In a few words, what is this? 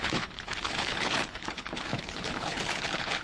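wrapping paper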